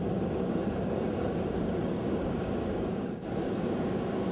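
A hot air balloon's propane burner firing in one long burn. It is a loud, steady blast that starts abruptly just after the start, with a brief dip partway through.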